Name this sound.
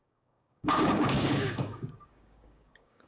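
bowling pins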